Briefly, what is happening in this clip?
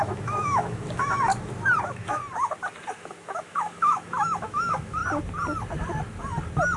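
A litter of 13-day-old White Swiss Shepherd puppies whimpering and squeaking almost without pause, many short high-pitched cries overlapping.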